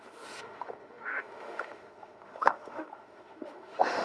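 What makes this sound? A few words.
fish splashing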